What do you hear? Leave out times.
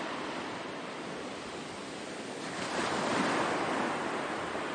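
Small surf breaking on a sandy beach.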